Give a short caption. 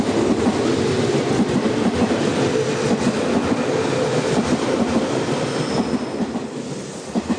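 Electric commuter train running on the tracks, wheels clattering rhythmically over rail joints.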